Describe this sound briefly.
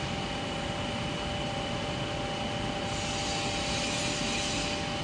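Steady machine hum with constant whining tones from an automatic glass loading and cutting line.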